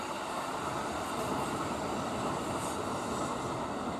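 Kintetsu 80000 series Hinotori limited express electric train passing: a steady running noise of its wheels on the track.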